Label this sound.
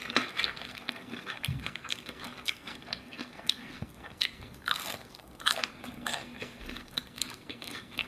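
chewing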